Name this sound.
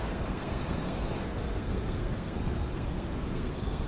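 wind and waves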